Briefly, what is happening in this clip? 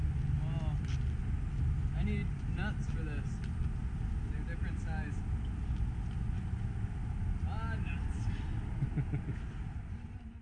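Outdoor background sound.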